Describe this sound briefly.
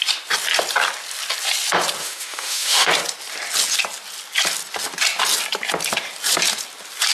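Short squelching squirts from a squeeze bottle laying a bead of blue gel onto a lump of wet mud.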